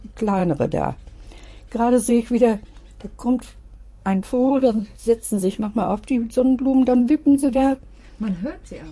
Irmgard Fatheuer sits with us at her favorite window place overlooking the huge trees in the garden behind the church. Irmgard was born in this house in 1926 and has lived here ever since. Listening to the birds and the wind in the trees, she tells us about the sounds she can still hear in her memory, like her father working in the bakery downstairs… One sound features strongly, and comes in live… (it’s the traditional call for the prayer called “Angulus” in the Catholic Church; it rings at 7am, 12 noon and 7 pm)
Wir sitzen mit Irmgard Fatheuer an ihrem Fensterplatz und blicken in die grossen Bäume des Kirchgartens. Irmgard ist 1926 in diesem Haus geboren… Geräusche aus der Erinnerung mischen sich ins Jetzt. Es gibt unendlich viel zu erzählen…
recordings and more info: